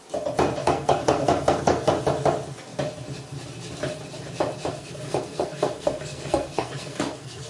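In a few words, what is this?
kitchen utensils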